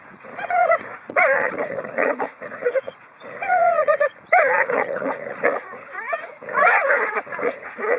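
Dogs whining and yipping while playing tug-of-war on a tug strap: loud, high cries that waver up and down, coming in quick runs one after another.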